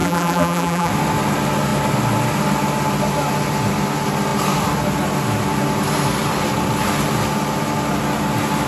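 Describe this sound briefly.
Several engine-driven grass choppers running at once, a steady mechanical drone as grass is fed in and chopped.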